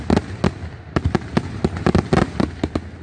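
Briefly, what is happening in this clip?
Aerial fireworks display: shells bursting in rapid volleys, a dense run of sharp bangs and crackles.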